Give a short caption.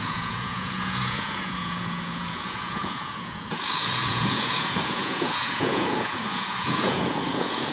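Kubota M6040SU tractor's four-cylinder diesel engine running under load while driving a rear rotary tiller through wet, muddy soil. The engine note rises and falls in pitch.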